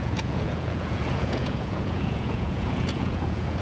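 Wind buffeting the microphone, a loud, steady rushing over a low rumble.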